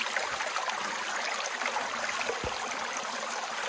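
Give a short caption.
Small, shallow forest brook running and babbling over stones with a steady rush of water.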